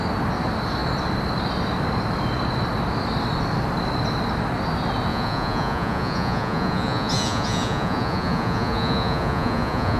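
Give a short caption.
Outdoor field ambience with insects trilling steadily over a constant background rush.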